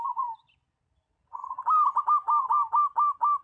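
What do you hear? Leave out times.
Zebra dove (perkutut) cooing.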